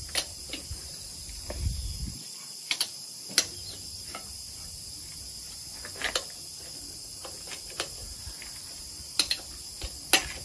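Scattered metallic clicks and clinks of a wheel brace on the wheel nuts of a Land Rover Series 3's steel rear wheel as the nuts are fitted, irregular and a few seconds apart. A low rumble swells twice, around one and a half seconds in and just before the end.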